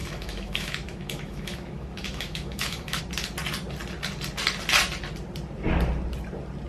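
Crinkling and tearing of a plastic snack packet being opened by hand, in many quick crackles. About five and a half seconds in, a short sniff as the opened packet is smelled.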